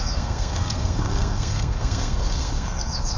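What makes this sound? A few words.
cat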